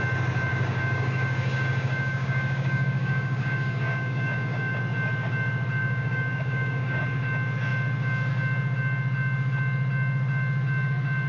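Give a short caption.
Diesel engine of a SunRail MP32PH-Q commuter locomotive as it moves its train away from the platform, running steadily with a constant high whine.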